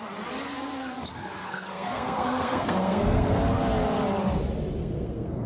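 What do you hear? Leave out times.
Ford Fiesta rally car engine revving hard, its pitch sweeping up and down again and again through gear changes, while the tyres squeal and skid as the car slides through corners.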